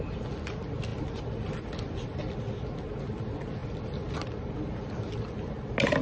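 Steady low room rumble with faint rustles and small clicks of items being handled, then one short, loud, sharp noise near the end.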